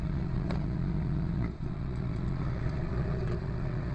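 Motorcycle engine running at low speed with a steady low drone. It dips briefly a little under two seconds in and changes pitch again shortly before the end, as with shifting or easing off the throttle.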